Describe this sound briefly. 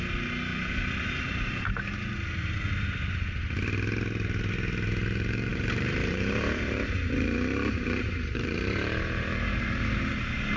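ATV engine running under a rider on a rough dirt trail, its pitch rising and falling again and again as the throttle is worked, with a few knocks and rattles from the machine over the bumps.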